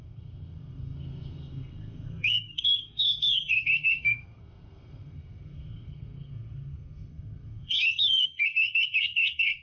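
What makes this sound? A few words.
thrush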